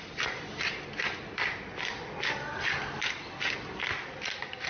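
Hand pepper mill being twisted to grind black pepper, a regular ratcheting click about two and a half times a second.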